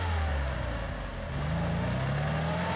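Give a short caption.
Mercedes-Benz G-Class off-roader's engine revving up and dropping back in about three surges as its wheels spin and churn through deep mud.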